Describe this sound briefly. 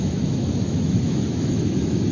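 Stormy sea surf.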